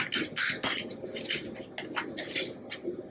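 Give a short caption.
Kitchen handling noises: a string of short taps, clicks and rustles as a glass olive oil bottle is moved and set down on the countertop.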